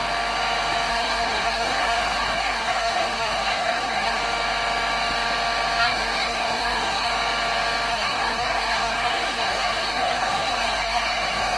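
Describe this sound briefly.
Heat gun blowing steadily, a fan whine of several even tones over a rush of air.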